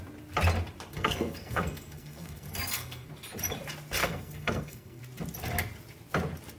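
Old foot-operated broom-winding machine working as broom corn is wired tight onto a broom handle: irregular mechanical knocks and clatter, about one or two a second, over a faint low hum.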